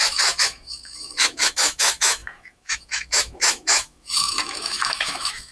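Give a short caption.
Aerosol can of heavy-duty silicone lubricant spray, nearly empty, giving a string of short hissing spritzes in quick clusters.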